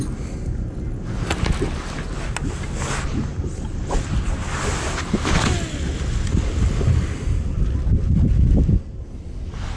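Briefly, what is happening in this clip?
Low steady hum of a bass boat's motor.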